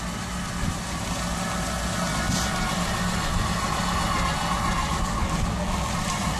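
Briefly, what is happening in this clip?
A motor vehicle engine running steadily at low speed.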